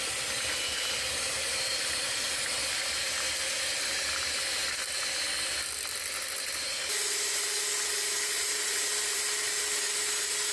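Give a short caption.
Electric hand mixer running, its beaters churning boiled potatoes with butter and sour cream in a stainless steel pot into creamed potatoes.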